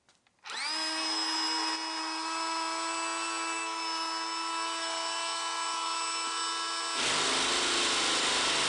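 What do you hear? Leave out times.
Ryobi One+ 18V brushless hammer drill boring a 3/4-inch hammer drill bit into solid stone.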